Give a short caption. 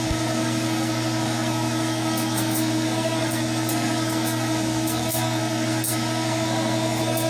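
Electric motor rig running with its output shorted, giving a steady hum of several tones whose pitch does not change, with faint high ticks now and then.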